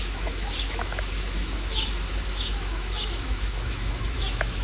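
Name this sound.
bird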